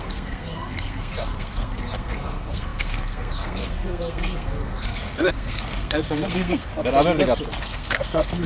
Lohmühlenstr. - Ufer / river bank
lohmühlenstr., riverside, landwehrkanal and teltowkanal meet here. former berlin wall area. warm summer sunday evening, steps, people talking. (binaural recording, use headphones)
Berlin, Germany